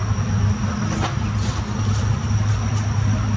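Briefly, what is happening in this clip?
Insects at a backyard honeybee hive: a low steady buzzing hum of honeybees flying around the hive.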